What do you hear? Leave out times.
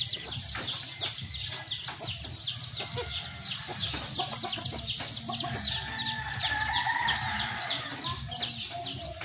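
Birds peeping.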